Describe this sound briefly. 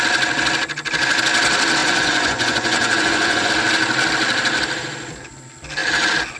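Parting tool cutting a sizing groove into a spinning wooden spindle on a wood lathe.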